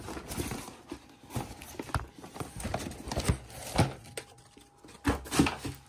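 Cardboard packaging and a hard plastic case being handled and set down on a desk: an irregular run of knocks, thumps and rustling scrapes.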